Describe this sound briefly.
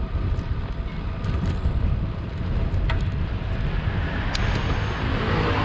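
Wind buffeting the microphone of a camera riding along on a road bicycle, a constant low rumble.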